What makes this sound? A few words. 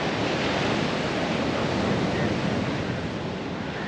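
ocean waves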